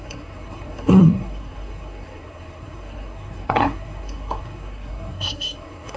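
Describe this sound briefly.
A few scattered light knocks and clicks of tools being handled on a repair bench.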